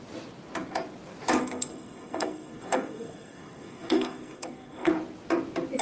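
About a dozen sharp metallic clicks and clinks at uneven intervals: a spanner working the fuel-pipe fitting at the injector of an 8 HP diesel engine. The loudest click comes near the end.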